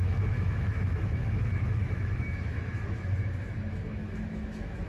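Passenger train running at speed, heard from inside the carriage: a steady low rumble of the wheels on the track, easing a little in the second half.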